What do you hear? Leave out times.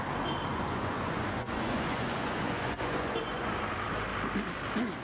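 Steady city traffic noise.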